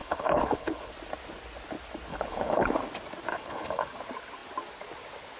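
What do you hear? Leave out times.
Underwater sound heard through a diver's camera housing: faint crackling clicks.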